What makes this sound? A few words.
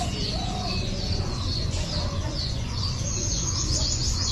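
bird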